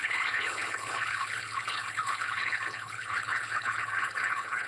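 Toilet flushing: a steady rush of swirling water that cuts off suddenly near the end.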